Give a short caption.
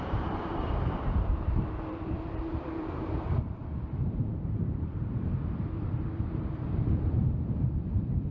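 Boeing 747-400 freighter's four jet engines on final approach, passing close by: a loud steady roar that builds.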